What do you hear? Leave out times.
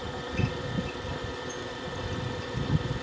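Milling machine running steadily with a drill bit in its spindle, drilling out a stripped intake bolt hole in an aluminium motorcycle cylinder for a heli-coil insert. A constant motor hum with an uneven low rumble beneath it.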